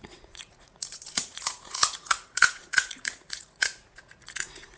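Crisp, hollow panipuri shell crackling as a fingertip breaks a hole in its top: a quick run of sharp crackles starting about a second in and lasting about three seconds.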